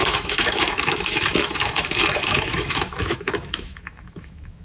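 Rustling and crinkling of a plastic packet of grated mozzarella being handled, thick with small crackles, stopping just before four seconds in; a few faint light ticks follow as the cheese is sprinkled onto the bread.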